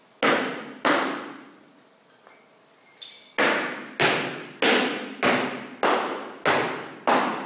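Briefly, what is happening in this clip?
A long wooden staff struck down on a wooden floor in knocks. Two come close together.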